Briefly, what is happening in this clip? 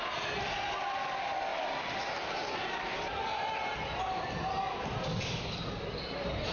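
Basketball game sound in a gymnasium: a ball bouncing on the hardwood court under a steady mix of voices from players and spectators, echoing in the hall.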